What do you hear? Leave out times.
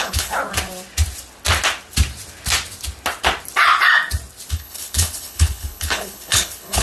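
Bubble wrap popping under stomping feet.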